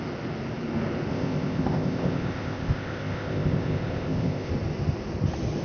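Airbus A340 four-engine jet airliner passing low overhead: a steady, deep rumble of jet engine noise. It swells near the end, then drops off suddenly.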